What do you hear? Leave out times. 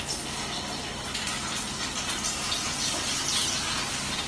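Rice cutlets sizzling in hot oil in a shallow frying pan as they are set in one by one, the sizzle growing a little louder as more go in.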